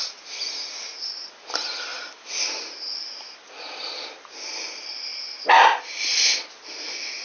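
Short, soft breaths and sniffs through the nose, roughly one a second, with one louder sharp exhale just before five and a half seconds in.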